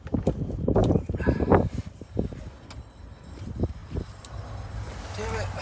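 Scattered clicks and knocks of hands working the plastic connectors of the gateway computer behind the cargo-area trim panel, over a steady low wind rumble on the microphone.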